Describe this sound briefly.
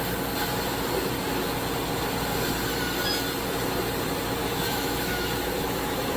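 Surgical smoke-evacuator vacuum running: a steady motor whir with a constant low hum.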